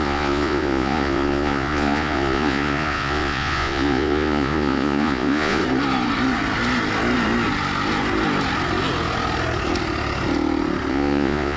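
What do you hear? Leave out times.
Dirt bike engine heard close up from on board while riding an enduro trail. It runs continuously, its pitch rising and falling over and over with throttle and gear changes.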